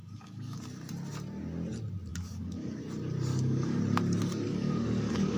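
Low engine rumble growing steadily louder, like a motor vehicle running close by.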